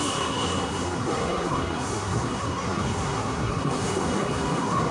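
Steady, even rushing noise of a room air cooler's fan running.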